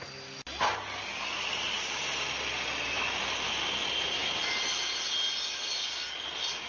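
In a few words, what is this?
miter saw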